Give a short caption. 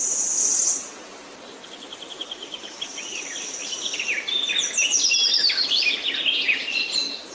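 Birds chirping and calling in repeated bursts.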